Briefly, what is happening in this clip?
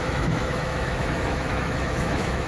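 Diesel vehicle engine idling steadily, a low rumble.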